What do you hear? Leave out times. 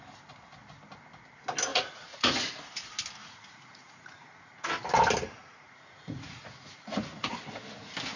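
Ratchet spanner clicking in short runs as it tightens cable lugs onto battery terminal bolts, with heavy cables rubbing and knocking.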